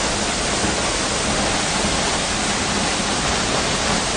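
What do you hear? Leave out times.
Waterfall.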